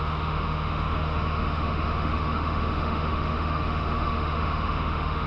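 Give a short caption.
Cessna 150's Continental O-200 four-cylinder engine and propeller droning steadily in flight, heard inside the small cabin with wind noise over it. Pitch and level hold constant throughout.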